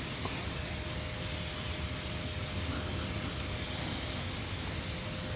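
High-pressure water spray hissing steadily from a washer gun as the jet hits a motorcycle's bodywork and wheel, with a faint steady whine underneath.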